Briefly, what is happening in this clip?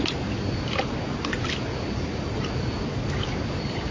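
Shallow water splashing and sloshing at the bank as a hooked fish is pulled in by hand.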